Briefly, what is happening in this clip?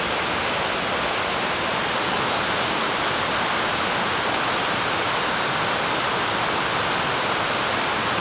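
Steady rush of a mountain headwater stream flowing over rocks: an even hiss of water that shifts slightly in tone a few times.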